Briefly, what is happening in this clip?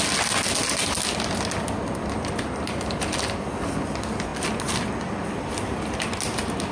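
Crinkling and crumpling of a plastic zip-top bag and paper towel being handled.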